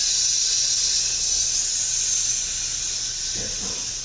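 A man's long, forceful exhale hissed out through a small mouth opening while his abdomen is held tight in reverse breathing. It is one steady hiss that slowly weakens and cuts off sharply near the end.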